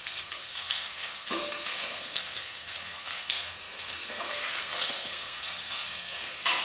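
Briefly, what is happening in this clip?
Food frying with a steady sizzle in a stainless steel pot on a portable gas stove, stirred with a metal ladle that clinks sharply against the pot several times.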